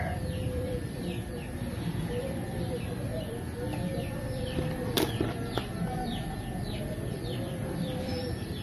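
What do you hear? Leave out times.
Birds calling in the background.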